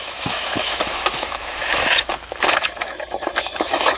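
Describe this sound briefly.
Snow crunching and scraping as a toy bulldozer's plastic blade is pushed through it.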